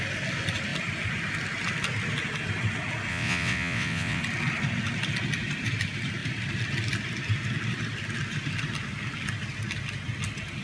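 N scale model passenger cars rolling past on the track: a low rumble of wheels on rail with scattered small clicks, slowly fading as the last car goes by.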